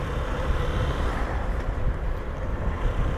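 Honda CB125F's single-cylinder four-stroke engine running steadily as the motorcycle rides along a road, mixed with a low rumble of road and wind noise.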